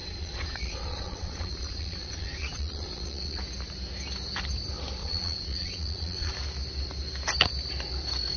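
Insects calling: a steady high trill with a buzzing pulse about every second and a half. A single sharp click comes near the end.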